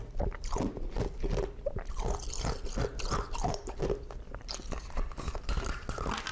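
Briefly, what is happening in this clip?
Close-up crunching and chewing of ice, dense irregular cracks and crunches as it is bitten and broken.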